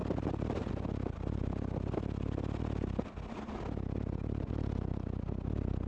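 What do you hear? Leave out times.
Steady road and wind noise heard inside a moving car's cabin.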